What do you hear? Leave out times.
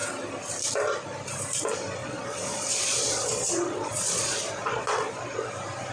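A knife chopping an onion held in the hand into small pieces over a plate, giving irregular clicks of the blade and short scrapes as the bits fall onto the plate.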